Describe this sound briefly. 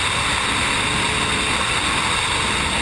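Suzuki sport motorcycle running at high motorway speed: a constant, loud rush of wind and road noise over the engine note, which drifts only slightly in pitch.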